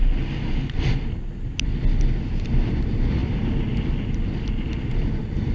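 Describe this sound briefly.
Wind rumbling on the microphone and tyre noise on a wet road from a moving vehicle, with scattered small ticks.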